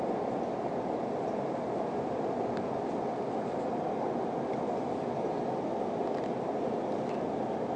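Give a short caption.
Steady rushing noise of commercial kitchen ventilation fans, with a few faint taps.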